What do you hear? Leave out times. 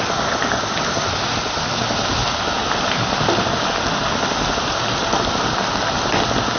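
Hot oil sizzling around spring rolls shallow-frying in a pan: a steady hiss with many small crackles and pops.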